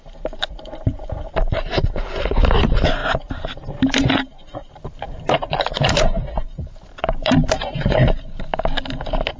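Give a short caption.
Underwater sound picked up through a camera housing during spearfishing: irregular sharp knocks and scrapes of the speargun and gear against the housing, over a low rumble of water movement.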